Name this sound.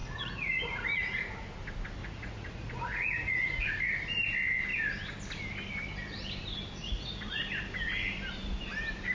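bird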